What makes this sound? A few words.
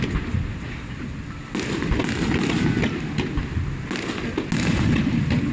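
fireworks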